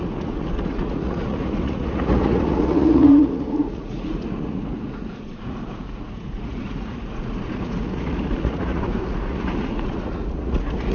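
Mountain bike rolling along a damp dirt singletrack: steady tyre rumble and rattle of the bike, with wind on the microphone. A short squeal about three seconds in is the loudest moment.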